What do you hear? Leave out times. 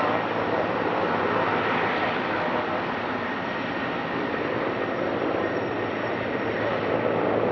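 Sikorsky S-64F Skycrane heavy-lift helicopter running close by.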